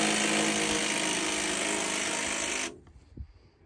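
A power tool runs loud and steady with a constant hum, then cuts off sharply about three seconds in.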